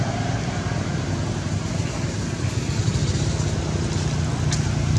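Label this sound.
vehicle engine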